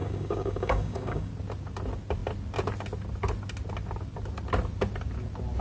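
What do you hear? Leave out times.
Plastic parts of a clock kit clicking and rattling as they are handled and fitted together: coloured gears being set into a clear plastic case.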